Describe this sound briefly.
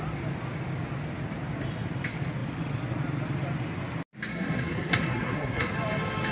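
Street traffic: motorcycle and car engines running and passing.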